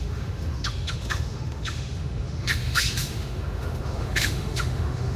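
Several short squawking animal calls in quick clusters about a half, two and a half and four seconds in, over a steady low rumble.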